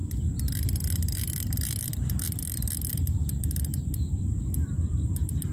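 Wind buffeting the microphone in a steady low rumble, with irregular sharp clicks scattered through it.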